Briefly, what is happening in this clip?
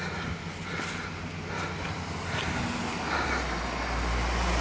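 Road traffic.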